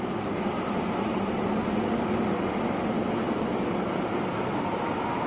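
MTR C-Train (an Adtranz-CAF electric multiple unit) running into the platform behind the platform screen doors: a steady rumble of wheels and running gear. A whine comes in near the end.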